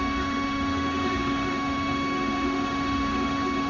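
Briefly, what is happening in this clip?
Steady machinery hum and whine with several fixed tones, as from a running motor or fan.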